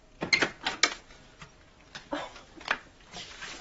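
A few faint clicks and knocks as a front door's lock is undone and the door is opened.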